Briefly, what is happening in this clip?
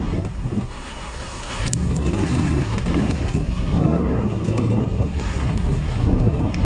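Wind noise on the microphone over the rumble of mountain-bike tyres rolling on a gravel trail, with small scattered clicks.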